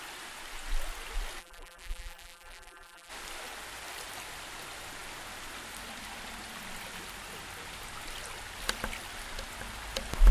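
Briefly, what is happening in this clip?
Flowing creek water heard underwater: a steady hiss.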